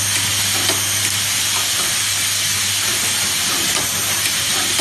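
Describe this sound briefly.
Industrial circular-saw cutting machine running: a steady low motor hum under a constant hiss, with scattered short clicks and knocks. The hum drops out briefly a few times.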